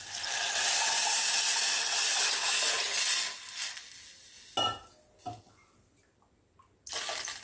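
Tamarind water poured into a hot stainless steel pot of fried thuthuvalai leaves and spices, a rush of splashing liquid lasting about three seconds. Two knocks of a vessel follow, and a second short pour comes near the end.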